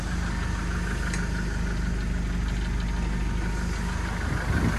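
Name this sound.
SUV engine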